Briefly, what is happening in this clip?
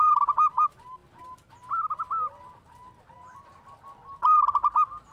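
Local Indonesian zebra dove (perkutut) singing.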